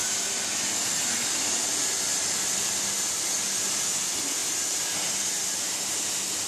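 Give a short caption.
Steady workshop machinery noise: a loud, constant hiss with a faint low hum under it.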